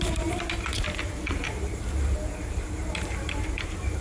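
Keyboard typing: a quick run of about nine light key clicks in the first second and a half, a pause, then four more a little after three seconds in.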